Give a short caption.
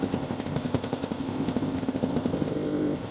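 Off-road vehicle engine running under constantly changing throttle on a rough dirt trail, its pitch rising and falling, with the revs dropping off briefly several times.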